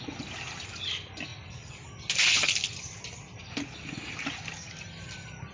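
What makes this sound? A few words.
water splash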